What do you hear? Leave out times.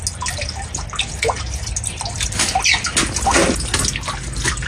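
Bird sounds heard faintly outdoors: scattered short chirps and a few thin whistled notes that slide down in pitch.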